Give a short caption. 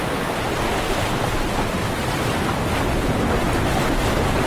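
Sea water washing and sloshing.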